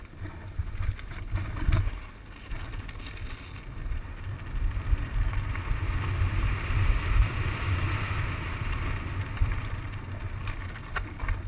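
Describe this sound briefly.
Mountain bike descending a dirt and gravel singletrack at speed: tyres rolling over soil and stones and the bike rattling, with sharp knocks over bumps.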